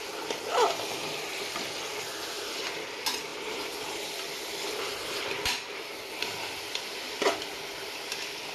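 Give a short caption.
Chicken, onions and herbs sizzling in hot oil in a large metal pot while a perforated steel ladle stirs them, scraping and clinking against the pot at irregular moments.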